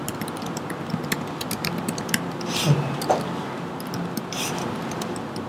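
Typing on a computer keyboard: irregular key clicks, about three or four a second, as a terminal command is entered.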